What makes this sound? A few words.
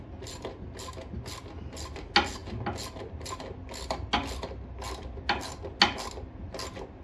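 ratchet wrench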